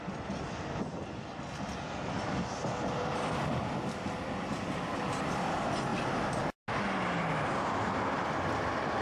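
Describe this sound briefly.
Tatra trams running past on street track: steady wheel-on-rail rumble with a quick run of clicks over rail joints.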